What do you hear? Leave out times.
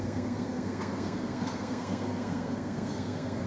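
Steady low hum of heavy construction machinery.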